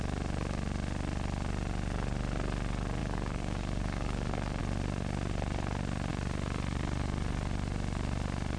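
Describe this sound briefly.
Aircraft engine running steadily, heard as an even, rumbling noise on an old film soundtrack.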